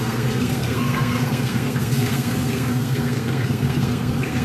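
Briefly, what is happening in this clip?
Oil sizzling steadily as battered fish fillet pieces deep-fry in a pan, over a steady low hum.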